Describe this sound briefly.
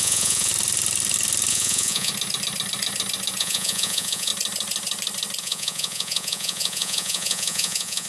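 Mamod SR1A model steam roller's small steam engine running fast and unloaded with its drive belt off, in a quick even chuffing of exhaust steam with a hiss. It is blowing off the remaining pressure in the boiler.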